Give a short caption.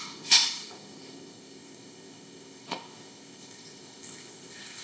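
Metal tongs clanking against the cookware as boiled chicken bones are lifted from a saucepan into a slow cooker.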